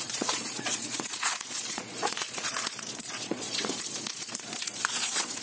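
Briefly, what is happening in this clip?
Bubble wrap and clear plastic film crinkling and crackling as they are pulled open and peeled off a small cardboard box. The crinkling is continuous.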